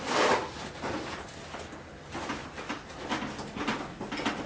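Handling noise of a cardboard box and metal baking tins being moved about on a counter: a louder scrape about half a second in, then shorter scrapes and knocks.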